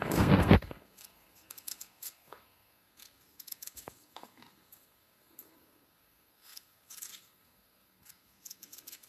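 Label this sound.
knife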